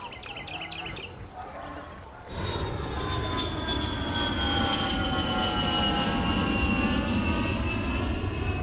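An airplane flying over, its engine whine slowly falling in pitch. It comes in suddenly about two seconds in, after a quieter stretch with a few chirps.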